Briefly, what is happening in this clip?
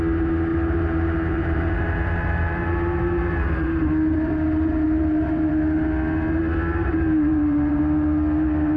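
Kawasaki ZX-6R inline-four race engine running hard at high revs, heard from a camera mounted on the bike.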